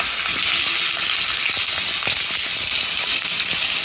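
Thickly sliced onion frying in hot oil in a kadhai: a steady sizzle with scattered small crackles.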